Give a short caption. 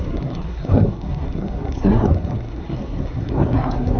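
Riding a bicycle through city traffic, heard from a camera on a moving bike: a steady low rush of wind and road noise.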